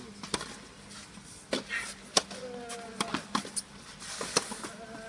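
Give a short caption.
Tennis ball being hit back and forth with rackets.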